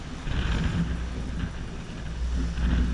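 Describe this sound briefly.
Waves breaking and washing over shoreline rocks in repeated surges, with wind buffeting the microphone as a steady low rumble.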